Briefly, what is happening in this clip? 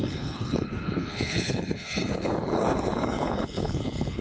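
Tucano RC model plane's 10cc gas engine buzzing in flight.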